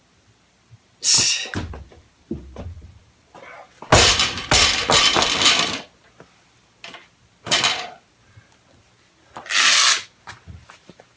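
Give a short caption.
Forceful breaths and exhales between small knocks and clicks.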